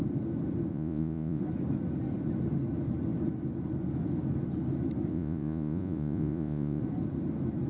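Steady low cabin noise of a Boeing 737-800 in flight, heard from a window seat inside the cabin: its CFM56 jet engines and the airflow over the fuselage, even and unchanging.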